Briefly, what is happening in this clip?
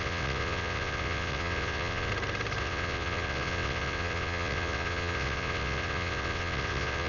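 Steady, unchanging machine hum with an even hiss, with no events or changes.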